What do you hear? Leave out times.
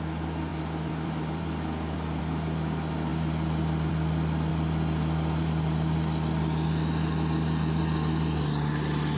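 Riding rice transplanter's engine running steadily as it drives through the flooded paddy, growing louder as it comes closer.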